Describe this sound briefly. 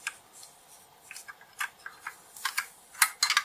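Parts of a model car clicking and tapping as gloved hands handle and press them into place.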